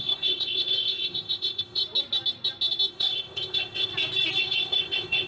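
Motor scooter horns beeping in a rapid run of short toots, several horns at once, with scooter engines running underneath.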